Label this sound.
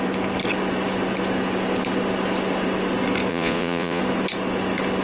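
tweezers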